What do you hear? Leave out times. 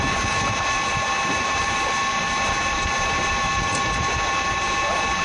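A steady drone of several unchanging tones over a low, uneven rumble, typical of wind on the microphone.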